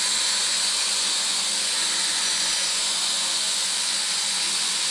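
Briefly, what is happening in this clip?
SY X25 toy quadcopter's four small motors and propellers running with a steady high whir as the drone flies.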